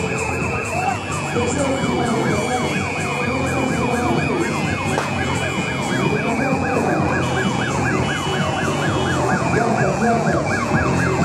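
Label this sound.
siren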